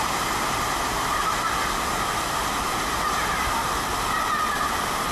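Steady rush of a waterfall plunging into a pool, with a few faint short cries over it.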